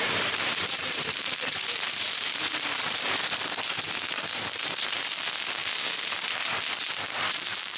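Several small Category F1 ground fountains spraying sparks at once: a steady hiss full of fine, rapid crackling.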